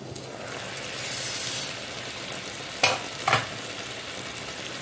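Pot of asam rebus broth boiling hard, a steady bubbling hiss. Two sharp metallic clanks from the stainless steel pot lid come about three seconds in.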